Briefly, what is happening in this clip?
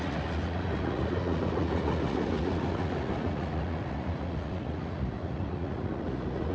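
CSX freight train of tank cars rolling past at track level, a steady rumble and clatter of steel wheels on the rails.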